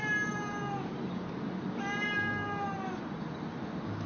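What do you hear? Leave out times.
Domestic cat meowing repeatedly.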